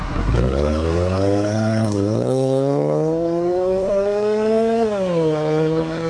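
Subaru BRZ 2.0 flat-four with a full aftermarket exhaust system pulling away and accelerating hard. The engine note climbs, drops twice as the automatic gearbox upshifts, then settles and fades a little as the car draws off.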